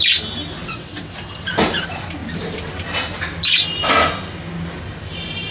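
Budgerigars calling: a few short, sharp, high chirps, the loudest about a third of a second in and again near four seconds, then a steady warbling chatter near the end.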